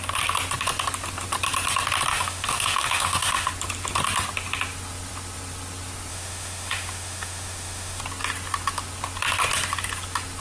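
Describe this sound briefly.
Typing on a computer keyboard while writing code.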